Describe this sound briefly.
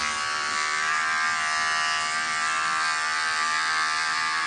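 Cordless electric hair clippers running with a steady buzzing hum as they are pushed through short hair on a man's head.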